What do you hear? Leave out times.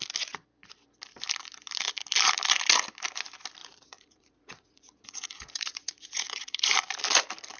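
Foil trading-card pack wrappers crinkling and tearing, and glossy chrome cards being slid and thumbed through in the hands.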